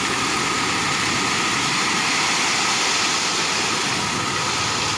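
Light dump truck's engine running while its hydraulic hoist tips the bed and a load of gravel slides out, a loud, steady rushing noise with a steady whine in it.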